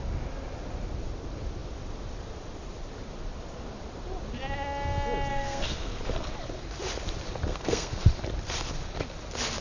Dorset AONB, Dorchester, Dorset, UK - Walking and sheep talking
Sounds collected whilst walking in a field along the South Dorset Rigdeway. Recorded during a seasonal sound walk, a project run by DIVAcontemporary.
August 2014